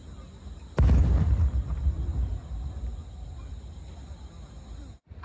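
An aerial firework shell bursting: one sharp boom about a second in, followed by a low rumble that echoes and fades over a second or two.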